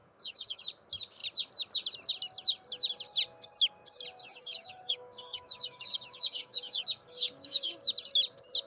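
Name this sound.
chick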